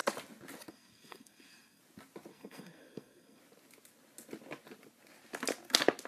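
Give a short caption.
Toy packaging being handled.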